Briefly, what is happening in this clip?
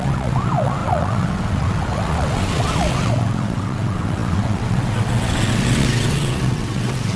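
Police sirens yelping in fast, repeated sweeps over the rumble of passing engines and traffic.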